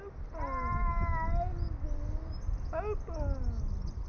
Caterina sing on a swing
TE, ABR, Italia, 15 May 2010